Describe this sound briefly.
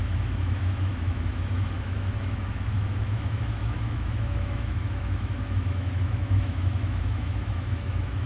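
A steady low rumble.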